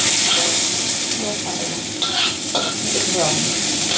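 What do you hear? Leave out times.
Oil sizzling steadily in a wok during stir-frying, with a wok spatula scraping and clicking against the pan many times.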